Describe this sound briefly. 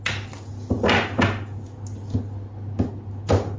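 Hand-shuffling a deck of oracle cards: a run of quick soft card clicks.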